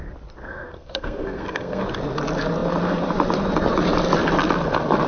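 Razor Dirt Rocket Prospec electric dirt bike on stock power pulling up a steep hill: a low, steady electric motor hum with tyre noise and scattered clicks and rattles. It starts about half a second in and grows louder as the climb goes on.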